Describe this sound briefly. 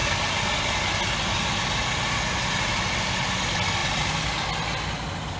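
A steady, idling-type engine sound with a rushing noise over it.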